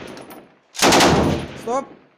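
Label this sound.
machine gun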